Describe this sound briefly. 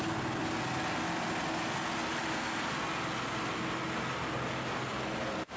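Heavy diesel truck engine running steadily as a tractor unit with a lowboy trailer drives past, with road and traffic noise.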